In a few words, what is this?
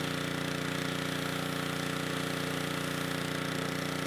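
pressure washer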